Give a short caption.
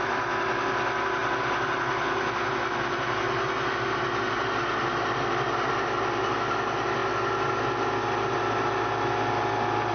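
Intorex CI 1500 copy lathe running and cutting a wooden bat as its knife carriage travels along the work, a steady mechanical hum with several steady whining tones.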